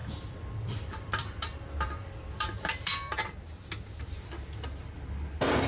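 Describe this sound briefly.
Brass kitchenware being handled and set down: scattered metallic clinks and knocks.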